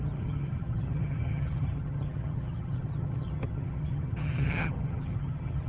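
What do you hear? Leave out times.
Outdoor ambience.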